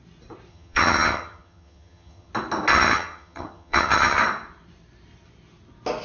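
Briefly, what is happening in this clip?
A cat's food bowl clattering on a tile floor as the cat, lying down, paws at it.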